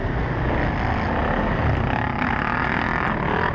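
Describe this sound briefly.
Polaris Sportsman 570 utility quad's single-cylinder engine running hard under race load, heard close from a camera mounted on the quad.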